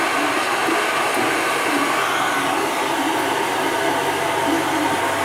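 Steady whirring hiss of constant noise, like a running appliance or burner, unchanging throughout.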